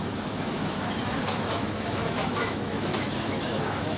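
Steady restaurant background noise with faint distant voices, and a few light clinks of cutlery against a plate.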